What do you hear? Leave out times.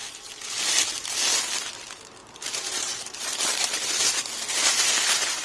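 Thin clear plastic bag crinkling as it is handled and twisted, in three bouts.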